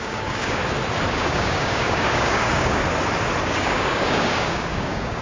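Sea surf washing in: a rushing wave sound that swells over the first couple of seconds and eases off near the end.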